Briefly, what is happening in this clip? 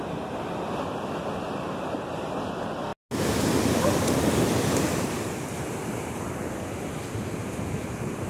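Steady rushing noise of a muddy flash-flood torrent.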